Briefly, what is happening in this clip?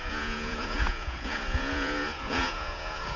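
Yamaha YZ250 two-stroke single-cylinder dirt bike engine revving up and falling back again and again as the rider accelerates and rolls off the throttle, with wind on the microphone and scattered knocks from the bike over rough ground.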